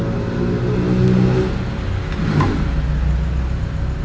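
A final piano chord dies away. About two and a half seconds in there is a short sweeping noise, and a low rumble runs on after it.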